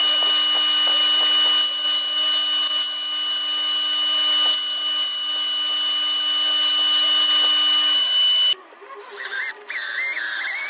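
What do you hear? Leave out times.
Power tool work: three loud bursts of grinding or sanding noise.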